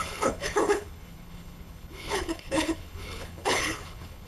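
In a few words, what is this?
laughter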